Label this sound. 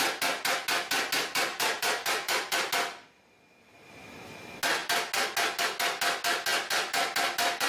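hammer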